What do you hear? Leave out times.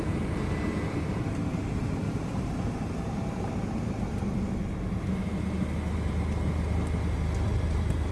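Single-engine light aircraft's piston engine running at low power, a steady low drone heard inside the cabin while the plane taxis.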